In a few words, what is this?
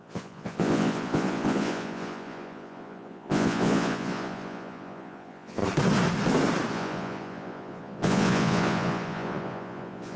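fireworks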